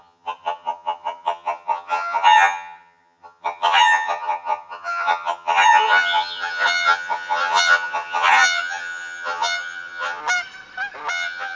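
Laughing kookaburras calling: a long run of rapid, repeated cackling notes with a short break about three seconds in, then a denser, louder chorus.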